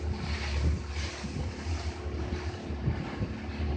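Small motorboat under way: its engine runs with a steady hum while water rushes and splashes along the hull, and wind buffets the microphone with an uneven rumble.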